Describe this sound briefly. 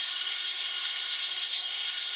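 The Proxxon pantograph engraver's small mains-powered drill runs at high speed with a steady whine, its cutter milling a metal workpiece guided by hand through the pantograph.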